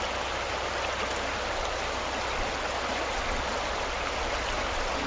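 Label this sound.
stream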